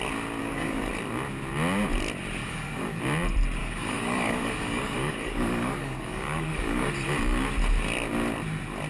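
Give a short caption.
KTM 250 SX-F four-stroke single-cylinder motocross engine revving up and falling off again and again as it is ridden hard through the gears, with a few sharp knocks along the way.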